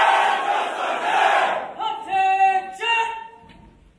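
Many voices shouting together at once for about two seconds. Then a single voice calls out long, drawn-out shouted commands in the manner of a drill sergeant, in a large hall.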